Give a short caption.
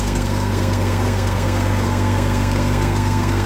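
Boat engine running steadily under way.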